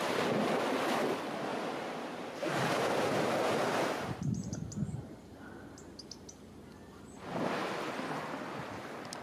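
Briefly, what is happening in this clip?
Sea waves breaking and washing up on a black volcanic pebble beach, in about five surges that swell and fade.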